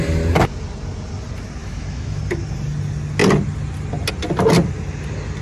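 A car engine idling with a steady low hum, with several sharp knocks and clicks over it.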